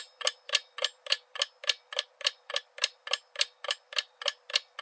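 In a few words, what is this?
clock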